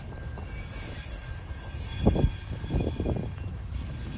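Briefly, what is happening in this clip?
TasRail TR class diesel locomotives hauling a freight train, heard as a steady low engine rumble.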